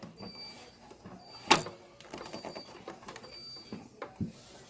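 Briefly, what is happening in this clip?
Handling noise: a series of sharp clicks and knocks.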